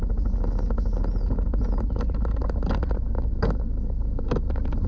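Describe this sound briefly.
Small motor scooter engine running steadily, a low even rumble.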